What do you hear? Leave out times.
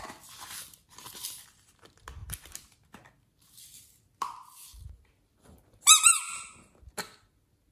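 Small plastic squeeze bottles and containers handled over a glass tray of glitter: a run of short rustles and taps.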